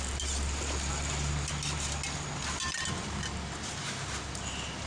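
A metal spatula clinks against a roti griddle several times over the low rumble of a passing vehicle's engine, which fades after about three seconds.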